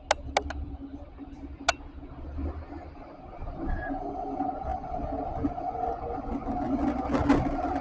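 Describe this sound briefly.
Tram running on its line, heard from on board.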